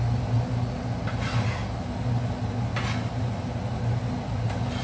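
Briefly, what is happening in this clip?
Pot of water simmering at the boil on a gas stove, a few brief bubbling bursts heard over a steady low hum.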